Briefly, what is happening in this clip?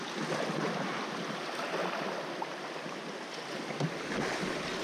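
Water rushing and splashing around a fishing kayak as it runs a shallow creek riffle.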